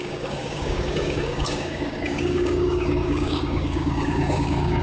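2003 Oldsmobile Silhouette's 3.4-litre V6 idling with a steady hum, gradually growing louder.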